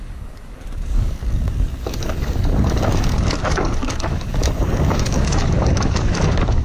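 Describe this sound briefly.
Wind buffeting the camera microphone and a Commencal Meta V4 mountain bike rattling over a rough trail at speed.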